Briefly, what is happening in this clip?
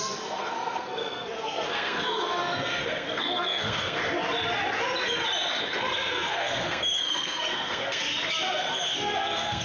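Basketball game in a gymnasium: a ball bouncing and players' voices.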